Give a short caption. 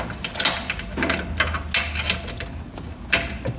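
Irregular metallic clicks, taps and clinks of hand work on a car's rear wheel hub: the new hub and bearing assembly being seated on the knuckle and its mounting bolts started.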